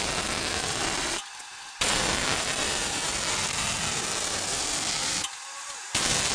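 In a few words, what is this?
MIG welder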